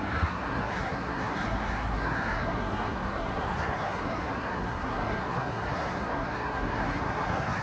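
Steady outdoor background noise with a few short bird calls scattered through it.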